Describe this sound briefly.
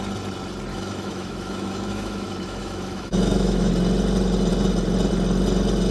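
Kawasaki Ultra 310 jet ski's supercharged four-cylinder engine idling while being flushed with fresh water through its flush port, with water splashing out of the stern.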